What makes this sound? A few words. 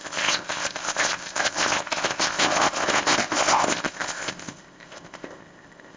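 card pack wrapper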